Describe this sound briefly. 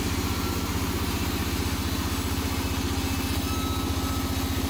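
A large band saw runs steadily and loudly while its blade rips a teak plank lengthwise.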